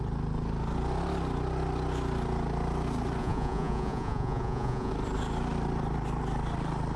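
Small motorcycle engine running steadily while riding, with a constant noisy rush from the ride over it.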